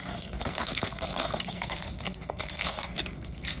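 Foil booster-pack wrapper of Pokémon trading cards crinkling and crackling as it is torn open by hand: a dense run of sharp crackles, loudest in the first second and a half, then thinning out.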